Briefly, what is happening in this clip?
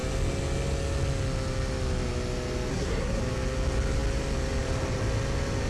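Patriot two-stroke petrol chainsaw revved up to full throttle.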